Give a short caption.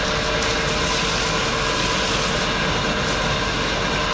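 Water from a garden hose spraying and splashing onto wet concrete.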